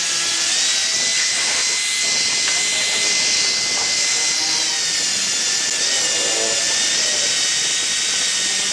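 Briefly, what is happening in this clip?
Electric angle grinder running steadily as it grinds rust off a steel leaf spring: a high whine over a hiss that dips slightly in pitch now and then.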